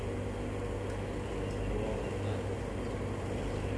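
Steady low hum with an even background hiss; nothing stands out.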